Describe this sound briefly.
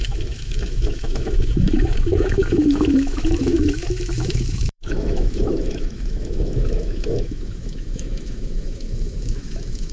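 Muffled underwater sound of water moving, with bubbling and low rumbling bumps.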